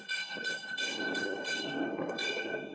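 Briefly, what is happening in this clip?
Level-crossing warning bell ringing in rapid, evenly repeated strokes, the crossing's signal that a train is approaching.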